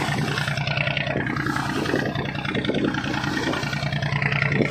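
Motor launch's engine running steadily with a low, even hum, over a constant hiss.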